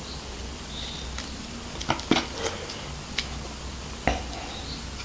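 A few short clicks and soft crinkles of a paper food wrapper being handled, over a low steady hum.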